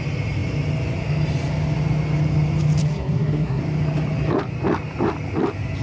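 Steady rumble of street traffic. About two-thirds of the way in, four short sharp sounds come in quick succession, followed by a fainter one.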